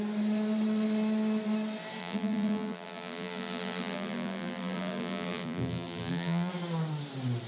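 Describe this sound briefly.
Electric sander running on a countertop: a steady motor hum with the gritty hiss of abrasive on the surface.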